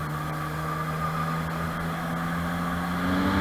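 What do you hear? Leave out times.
Motorcycle engine under way.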